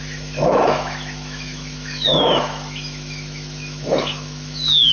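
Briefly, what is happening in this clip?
Lion roaring: a bout of long, loud moaning roars that fall in pitch.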